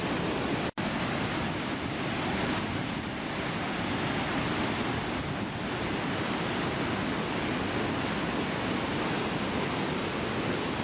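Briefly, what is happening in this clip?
Floodwater rushing down a dam's overflowing concrete spillway, a loud, steady noise of churning white water.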